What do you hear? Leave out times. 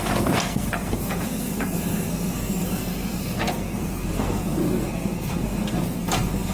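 JCB backhoe loader's diesel engine running steadily while its backhoe bucket breaks down a low brick-and-concrete wall, with scattered knocks and cracks of breaking masonry.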